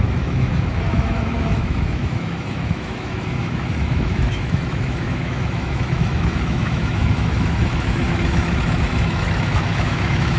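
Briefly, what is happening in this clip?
Allis-Chalmers 175 tractor's engine running steadily as the tractor drives up, growing louder as it comes closer.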